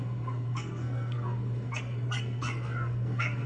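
Puppy crying, played through a phone's speaker: about eight short, high-pitched whimpers that rise and fall, some in quick succession. A steady low hum runs underneath.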